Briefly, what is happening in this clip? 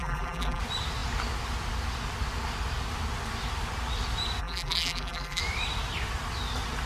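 Steady rain hiss with small birds chirping over it.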